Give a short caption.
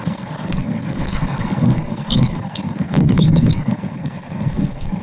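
Scattered clicks, taps and rustling of sticks in a bald eagle nest as the adult female works at a large fish.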